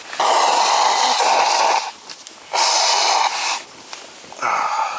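A man blowing his nose into a tissue: three loud blows, the first and longest lasting about a second and a half.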